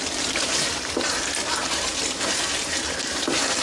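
A wooden spoon stirring thick goulash of elbow macaroni, ground beef and tomato sauce as it simmers in a skillet, cooking off its liquid to thicken, with two knocks of the spoon against the pan, about a second in and again near the end.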